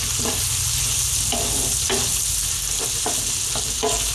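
Sliced turkey sausage sizzling in a stainless steel skillet while a wooden spoon stirs it, knocking and scraping against the pan a couple of times a second over the steady sizzle.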